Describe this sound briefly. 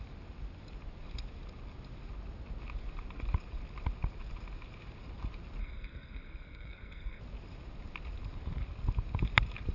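Bicycle rolling over a rocky dirt trail, heard from a camera riding along.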